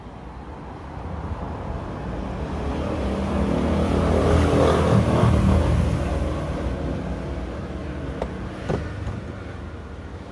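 A road vehicle passing close by, its noise swelling to a peak about halfway through and then fading. Two sharp clicks follow near the end.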